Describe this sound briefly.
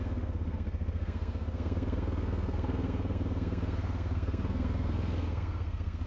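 ATV (four-wheeler) engine running steadily while riding, with a strong low hum that holds throughout.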